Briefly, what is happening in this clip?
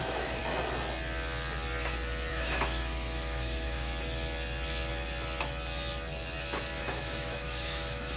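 Electric dog clipper fitted with a number one comb guard running steadily as it clips a dog's body coat, with scattered light clicks.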